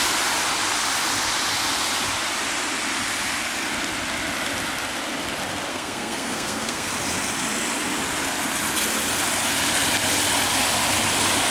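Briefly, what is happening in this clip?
Steady city traffic on rain-soaked roads: tyres hissing on wet tarmac as cars pass.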